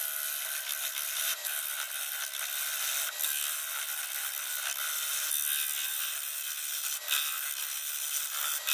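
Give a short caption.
A bowl gouge cutting into a cracked juniper blank spinning on a wood lathe.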